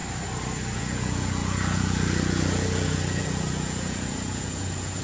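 A motor vehicle's engine passing by, a low hum that swells to its loudest about two seconds in and then fades.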